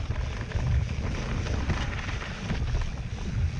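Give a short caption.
Mountain bike riding down a rough forest dirt trail: tyres rolling over dirt, roots and rocks with frequent knocks and rattles.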